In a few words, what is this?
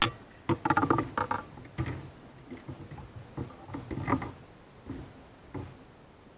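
fish handling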